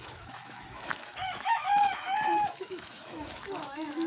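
A rooster crowing once, a drawn-out call in a few linked notes starting about one and a half seconds in; it is the loudest sound here.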